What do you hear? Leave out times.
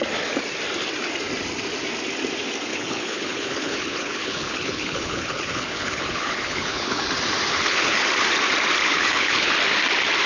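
Stream running.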